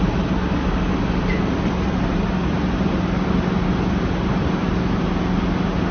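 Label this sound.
voltage tester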